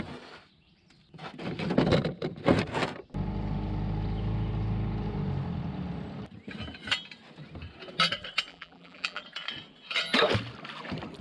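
Knocking and clinking of fishing gear being handled in a boat. About three seconds in, a Mercury outboard motor starts suddenly, runs steadily for about three seconds and dies away, and then the clattering goes on.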